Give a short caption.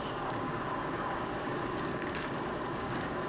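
Steady road and engine noise of a car driving at highway speed, heard from inside the cabin.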